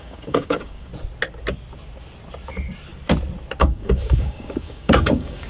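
Light plastic clicks and knocks from hands and a tool working at the back of an Audi Q7 steering wheel to release the horn pad's retaining clips, with two sharper clicks about three and a half and five seconds in.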